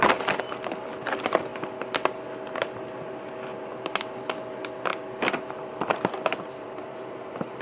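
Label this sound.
Mylar bag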